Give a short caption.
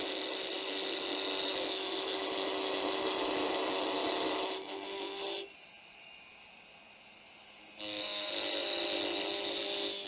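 Handheld rotary carving tool cutting grooves into turned wood.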